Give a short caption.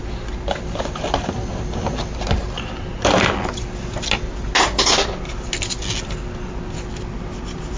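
A trading card being slid into a rigid plastic top loader, with light rustling and a few sharp plastic clacks.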